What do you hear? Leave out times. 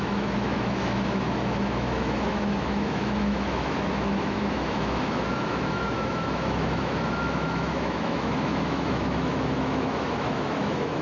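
KiHa 66/67 series diesel railcars running slowly through the station: a steady diesel drone and rumble of wheels on rail.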